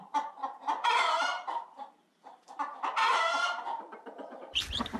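Rooster crowing, three long crows about two seconds apart. Near the end it cuts to chicks peeping over outdoor background noise.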